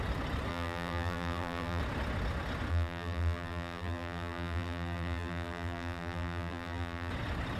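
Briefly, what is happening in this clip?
Scania R tractor unit's diesel engine idling steadily with a constant low rumble.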